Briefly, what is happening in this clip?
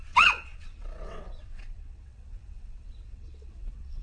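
A black-and-tan puppy barking.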